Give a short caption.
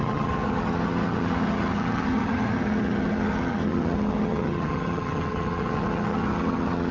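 KTM 1290 Super Duke R's V-twin engine under way with wind rush, its pitch climbing and falling.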